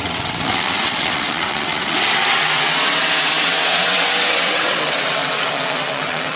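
Two drag-race vehicles, a Chevy S10 drag pickup and a black Pontiac Firebird drag car, launching from the start line at full throttle about one and a half seconds in. Their engines run loud, the pitch climbing as they accelerate away down the strip.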